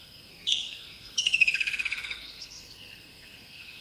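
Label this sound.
bird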